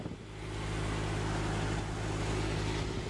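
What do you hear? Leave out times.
2002 Acura MDX's V6 engine idling steadily.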